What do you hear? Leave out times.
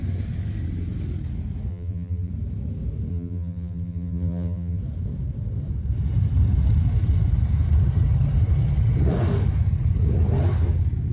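A procession of heavy cruiser and touring motorcycles riding past, their engines rumbling steadily.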